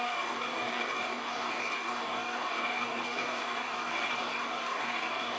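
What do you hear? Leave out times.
Metal lathe running steadily with a whine from its motor and drive.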